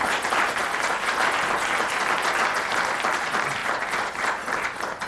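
Audience applauding steadily, then dying away near the end, with a short low thump just before it stops.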